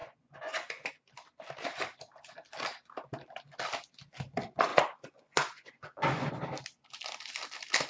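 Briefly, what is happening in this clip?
Hockey card pack wrappers being torn open and crinkled by hand, in irregular short bursts of tearing and rustling with brief pauses between.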